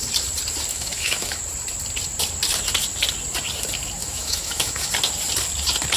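Stiff coconut palm leaf strips rustling and crackling as they are woven over and under by hand, with irregular light clicks and ticks.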